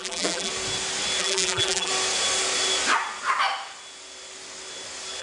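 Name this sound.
vacuum cleaner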